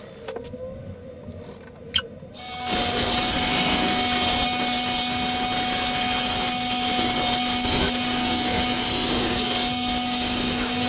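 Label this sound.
bandsaw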